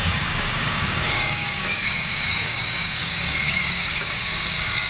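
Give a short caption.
Power tool running continuously with a loud, harsh hissing grind.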